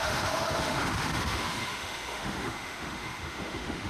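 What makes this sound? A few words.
truck engine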